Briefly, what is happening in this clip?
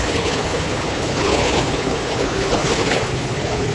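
A pack of dirt modified race cars running at speed past the grandstand, many V8 engines blending into one continuous roar.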